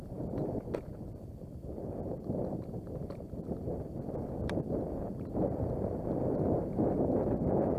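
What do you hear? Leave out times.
Wind buffeting a helmet-mounted camera's microphone and the rattle of a downhill mountain bike over a rocky trail, rising and falling with speed and with a few sharp knocks.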